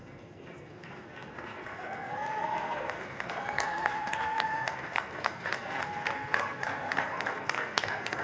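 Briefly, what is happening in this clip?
Dog-show audience applauding, with a few cheering whoops over the clapping.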